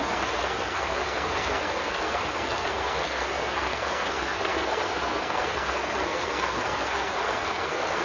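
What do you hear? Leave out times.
A creek flowing, a steady, unbroken rush of running water.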